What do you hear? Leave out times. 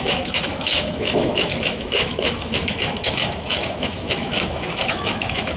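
Eating sounds: a person chewing and smacking while picking at fried fish and rice with the fingers, many short irregular clicks.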